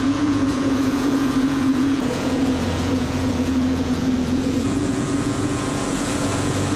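Boat motor running steadily at speed, a strong, even engine note over the rush of water and wind.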